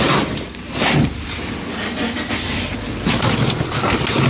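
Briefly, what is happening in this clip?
Handling noise from rummaging through bags, toys and plastic bags.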